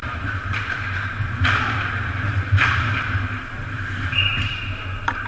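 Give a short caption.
Ice hockey play heard at rink level: about five sharp cracks of sticks and puck at irregular intervals, over the steady hum of the arena.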